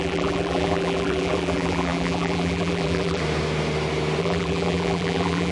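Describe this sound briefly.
Single-engine light airplane's piston engine and propeller droning steadily, heard inside the cabin in flight.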